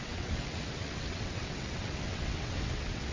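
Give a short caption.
Steady rushing of stream water, an even hiss that does not change.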